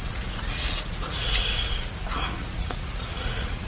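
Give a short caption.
People chewing food eaten by hand, with scattered soft clicks and smacks.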